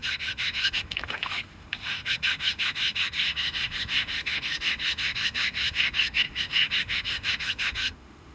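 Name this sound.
stone grinding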